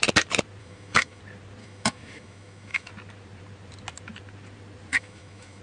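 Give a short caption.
Light clicks and taps of plastic parts as the opened Nikon SB-900 flash head is handled.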